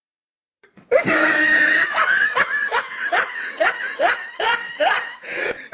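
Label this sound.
laughter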